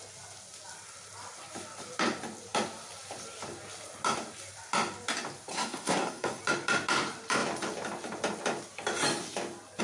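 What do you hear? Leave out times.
Metal spoon scraping and knocking irregularly against a steel pot as cooked rice is stirred and fried in ghee, over a faint sizzle.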